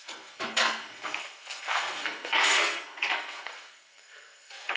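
Plastic candy packaging crinkling and rustling in a few irregular bursts: a bag of Skittles being handled, then items rummaged in a gift basket.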